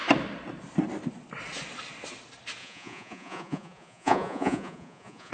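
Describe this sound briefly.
Steel pry bar levering against the front suspension of an Audi A4 B7 to work the strut assembly loose. Small metal clicks and scrapes.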